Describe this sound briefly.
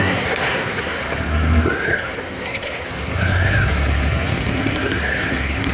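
Car engine running low as the car creeps forward over cups of marbles, with a few sharp cracks as the tyre crushes them.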